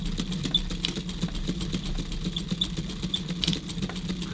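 Facit C1-13 mechanical calculator being worked over and over, a fast, even run of clicks from its mechanism, about ten a second, as its counter is counted up.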